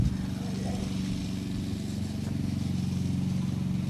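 A motor running steadily with a low, even hum, with a brief thump right at the start.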